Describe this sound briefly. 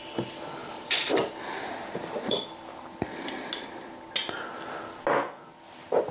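Butane gas canister refill.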